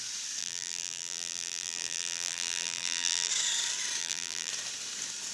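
A motorized TrackMaster toy train's small electric motor and gears whirring steadily as it runs along plastic track, growing louder about halfway through as it passes closest.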